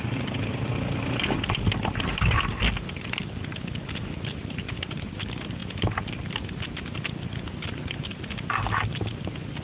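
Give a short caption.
Camera handling noise.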